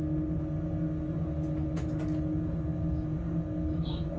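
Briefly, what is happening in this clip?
Freight locomotive running, heard from inside its cab: a steady drone with a constant low hum.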